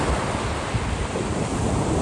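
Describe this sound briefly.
Black Sea surf breaking on a fine pebble beach.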